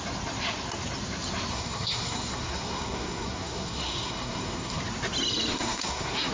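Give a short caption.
Gulls calling now and then across a mudflat, short scattered cries over a steady low background noise.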